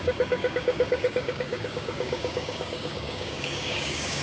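Australian pedestrian crossing signal ticking rapidly, about eight ticks a second: the walk phase of the audio-tactile push-button signal. The ticking fades out about two and a half seconds in, leaving the hiss of rain and a low traffic rumble.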